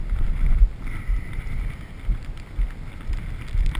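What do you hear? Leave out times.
Skis and poles moving through deep snow, giving several soft swishes and crunches, over wind rumbling on the camera microphone.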